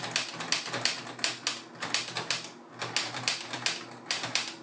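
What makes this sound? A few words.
typewriter keys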